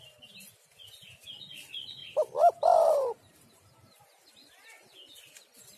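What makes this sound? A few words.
dove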